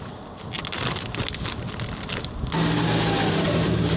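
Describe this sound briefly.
Plastic wrapping crinkling and tearing as it is peeled off a sanding machine's motor, with many sharp crackles.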